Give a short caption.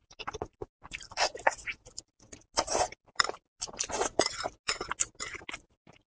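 Close-miked eating: wet chewing and crunchy bites.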